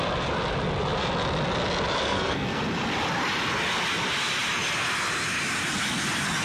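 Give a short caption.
Steady jet engine noise of fighter jets taking off: an F-35 climbing out with gear down.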